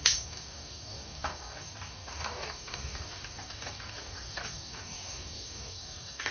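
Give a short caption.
Screwdriver working screws out of an Earthwise electric blower's plastic housing, with scattered light clicks and knocks of the plastic parts being handled.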